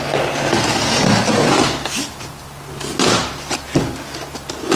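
Cardboard shipping box being cut open with a utility knife: scraping and tearing of packing tape and cardboard, with several sharp knocks and clicks, the loudest about three seconds in.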